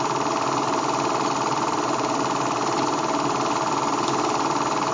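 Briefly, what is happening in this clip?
Film projector running, a steady mechanical whir that does not change throughout.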